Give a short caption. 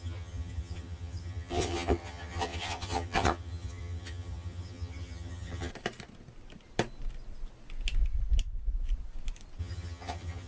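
Scattered clicks, taps and clatter of lithium-ion cells and the plastic housing of a Milwaukee M18 battery pack being handled and fitted together with a small screwdriver.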